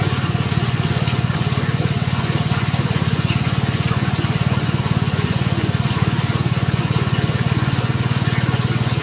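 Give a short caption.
A steady low mechanical hum, unchanging in pitch and level.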